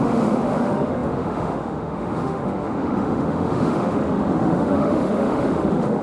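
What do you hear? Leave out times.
Steady outdoor rumble and rush from a field recording, with no single clear source.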